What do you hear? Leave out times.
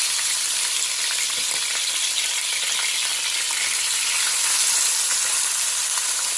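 Bite-size pieces of raw beef hitting hot oil in an aluminium caldero and sizzling as they fry.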